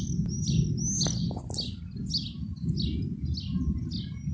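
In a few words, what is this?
bird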